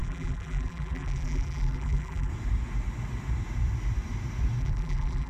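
Hoover and White Knight laundry machines running together: a steady low rumble of tumbling drums and motors, with a faint even hum above it.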